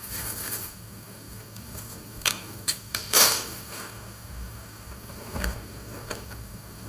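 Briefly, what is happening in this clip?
Pressed eyeshadow being scraped out of a plastic palette's pans with a slim tool: dry scratching in stretches.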